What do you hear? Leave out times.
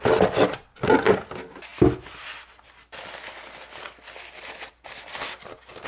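Cardboard box and molded-pulp insert being handled, crackling and knocking.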